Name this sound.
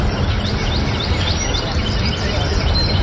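ambience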